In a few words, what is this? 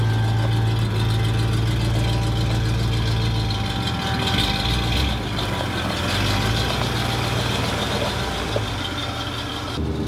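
truck engine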